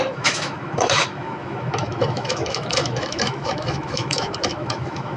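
Screwdriver tightening the terminal screw of a plastic miniature circuit breaker (MCB) to clamp a wire: a few sharp clicks in the first second or so, then a run of small, rapid ticks and scrapes.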